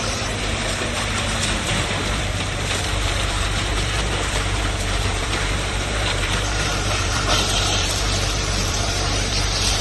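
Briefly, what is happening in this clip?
Concrete pump truck's engine running steadily under load while wet concrete is pumped through the hose and discharged onto the slab, a constant hum with a hissing, gushing wash.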